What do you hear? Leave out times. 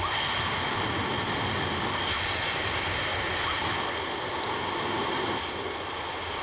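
Wind rushing over the camera's microphone during a descent under an open parachute canopy.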